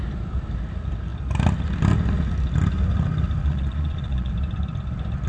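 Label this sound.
motorcycle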